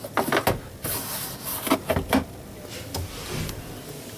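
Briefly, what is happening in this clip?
Dacia Duster's plastic glovebox lid being pushed shut and latched.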